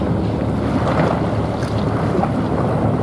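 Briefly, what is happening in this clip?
A 143 m container ship passing under way: a low steady drone with the rush of water at its bow, under wind buffeting the microphone.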